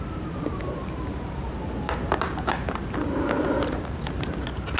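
Hands handling a silver dollar and its coin case: a few light clicks about two seconds in, a soft rustle, then a sharp click near the end.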